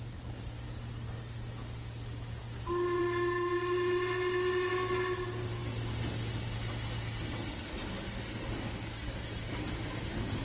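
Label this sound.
steam whistle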